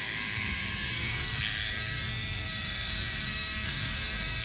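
Electric beard clipper buzzing steadily as it trims stray hairs along the jaw and neck.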